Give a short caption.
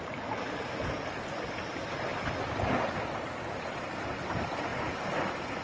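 Swollen river rushing over rocks in rapids: a faint, steady sound of running water with a few brief louder swells.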